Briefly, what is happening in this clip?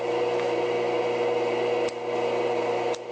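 Sewing machine running with a steady hum while stitching through thick leather, stopping briefly a few times.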